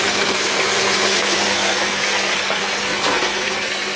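Water pouring steadily from a pipe outlet into an aquaponics fish tank, splashing with drips falling around it, over a steady low hum.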